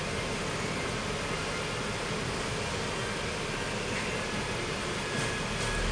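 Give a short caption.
Dennis Trident double-decker bus heard from the upper deck. Its rear-mounted diesel engine hums at idle.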